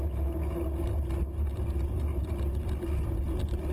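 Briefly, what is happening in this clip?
Wind buffeting the microphone of a camera on a mountain bike riding at race speed, a loud steady rumble.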